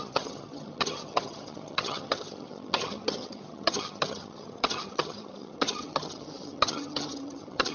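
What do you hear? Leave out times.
Boxing-gloved punches landing on a hanging heavy bag.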